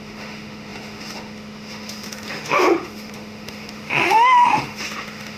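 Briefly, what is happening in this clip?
Steady low hum with faint clicks and rustles of plastic cutlery and paper wrappers.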